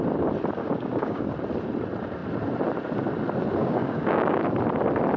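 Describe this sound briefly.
Wind rushing over the microphone of a moving motorcycle, with the motorcycle running underneath.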